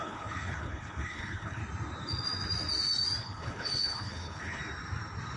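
Loaded coal wagons of a freight train rolling past with a steady rumble, the wheels squealing high and loud for about a second and a half near the middle and again briefly just after.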